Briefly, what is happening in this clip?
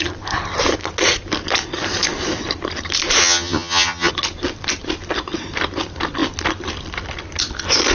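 Close-miked eating of glazed braised pork belly: steady chewing and crunching with many small wet mouth clicks, and several louder bites.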